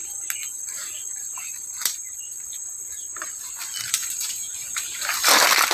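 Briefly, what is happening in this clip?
Footsteps and rustling through dense undergrowth, with scattered small cracks of twigs and leaves.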